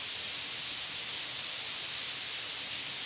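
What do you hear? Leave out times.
Steady high-pitched hiss of an insect chorus in tropical streamside vegetation.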